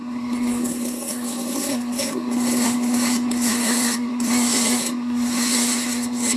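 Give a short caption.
A few sharp clicks as a wooden blank is fitted into a lathe chuck.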